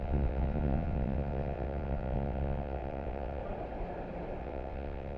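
Freight train wagons rolling past with a steady low rumble of wheels on rail.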